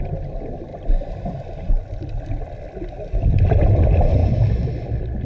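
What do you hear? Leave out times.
Scuba divers' regulator exhaust bubbles heard underwater through a camera housing.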